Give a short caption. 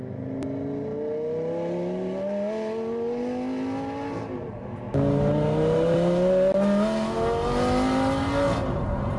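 Sports car engine heard from inside the cabin, accelerating hard through the gears: the pitch climbs steadily, drops at each upshift, and climbs again, with bursts of sharp exhaust crackles in between.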